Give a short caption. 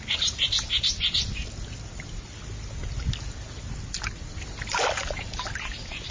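Water splashing and trickling around a person wading waist-deep through a flooded water spinach patch.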